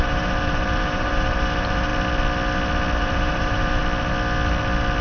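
Steady low background hum and hiss with several constant tones, unchanging throughout and with no distinct events.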